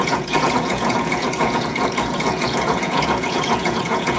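Nitinol memory-wire spring heat engine running, its spring loop churning through the hot water and spattering it steadily.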